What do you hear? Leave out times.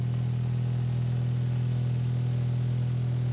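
Engine of the 520-SC Snow Chucker running at a steady idle, heard from inside its cab.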